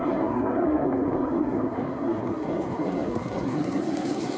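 Steady jet engine noise from a formation of Su-27 fighters flying overhead, easing slightly near the end.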